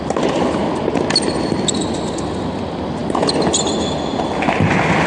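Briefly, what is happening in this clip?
Tennis ball struck back and forth by rackets in a short rally on a hard court: a handful of sharp pops.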